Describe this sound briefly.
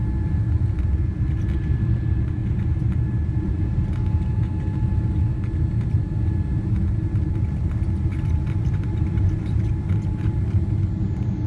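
The GE90-115B turbofan engines of a Boeing 777-300ER, heard inside the cabin beside the wing at takeoff and initial climb thrust: a loud, steady, deep rumble with a faint steady whine above it.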